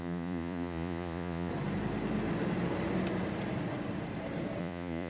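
Scania bus engine running, heard from inside the passenger saloon. The engine sound grows louder about one and a half seconds in, with a low rumble joining underneath.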